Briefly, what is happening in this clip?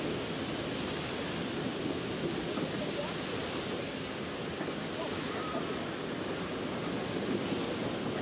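Passenger coaches' steel wheels rolling on the rails as the train passes close by: a steady, loud rushing noise of wheel and rail.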